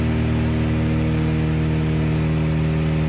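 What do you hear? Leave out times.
Small propeller plane's engine drone heard from inside the cabin in level flight: a steady, loud hum with a slow rise and fall.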